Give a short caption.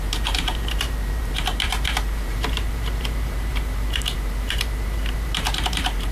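Typing on a Cherry G80-3000S tenkeyless keyboard with Cherry MX Brown tactile switches soldered to the PCB without a plate: quick, irregular runs of key clacks broken by short pauses.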